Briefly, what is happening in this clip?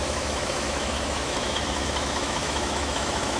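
Diesel engine of a parked semi truck idling, a steady low rumble.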